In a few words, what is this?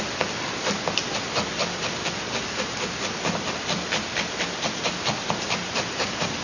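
felting needle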